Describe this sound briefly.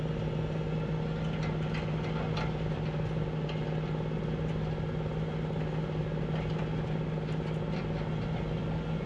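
John Deere 8530 tractor's six-cylinder diesel engine pulling a deep subsoiler under heavy load, a loud, steady drone.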